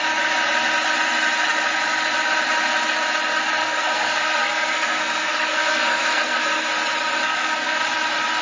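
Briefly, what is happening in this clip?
Bandsaw cutting through a log, its 3/8-inch blade running at low tension with no upper guides.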